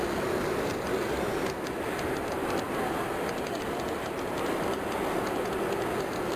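A G-scale model freight train rolls past close by on brass track, its wheels clicking over the rail joints.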